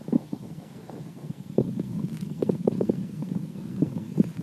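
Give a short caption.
Wind gusting against a phone's microphone.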